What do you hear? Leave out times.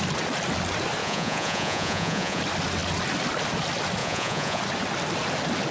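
Steady wash of water along the steel hull of a barge under way, over the low, steady drone of the tugboat's engine.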